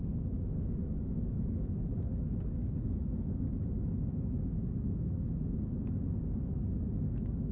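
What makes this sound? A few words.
airplane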